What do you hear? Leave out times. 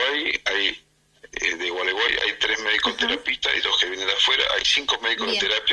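Speech over a telephone line: one voice talking steadily.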